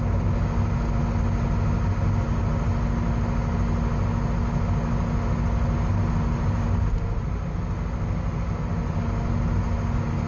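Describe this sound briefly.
Loader's diesel engine running steadily, heard from inside the cab, with a steady hum and whine.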